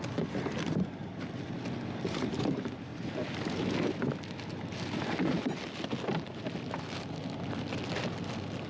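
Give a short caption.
Black plastic trash bag crinkling and rustling as it is gripped and pulled open by hand, with frequent short crackles and a few knocks.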